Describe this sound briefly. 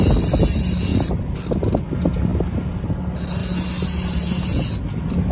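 Wind buffeting the microphone over the steady low hum of the boat's engine and the slap of water on the hull.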